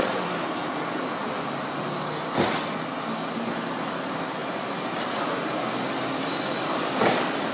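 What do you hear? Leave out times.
Class 66 two-stroke diesel locomotive hauling freight wagons, with a low engine drone under a steady, thin, high wheel squeal. Four sharp clacks come at uneven intervals as the wheels cross rail joints and pointwork.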